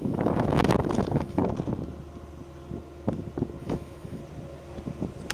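Wind buffeting the microphone in gusts, strongest about half a second in and again near the end, over a steady low hum, with a few sharp clicks near the end.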